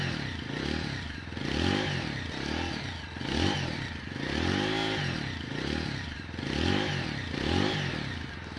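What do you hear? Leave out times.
TVS Apache RTR 160 4V BS6's single-cylinder engine idling through its stock exhaust.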